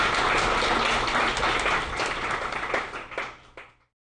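Small audience clapping, fading about three seconds in and then cut off abruptly just before the end.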